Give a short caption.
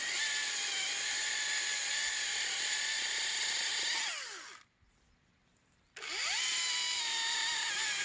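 Husqvarna battery-powered top-handle chainsaw running and cutting ash logs: a high electric whine that sags in pitch as the chain bites into the wood, in three runs separated by two short pauses.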